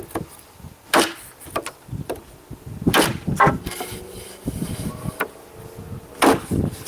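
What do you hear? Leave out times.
A blade chopping into 2x2 lumber: sharp wooden chops.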